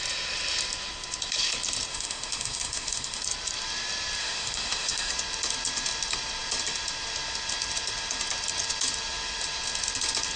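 Typing on a computer keyboard: quick, irregular keystrokes. Underneath, a faint steady high whine, with a second, slightly higher tone joining about three and a half seconds in.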